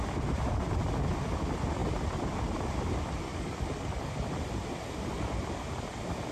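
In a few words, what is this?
wind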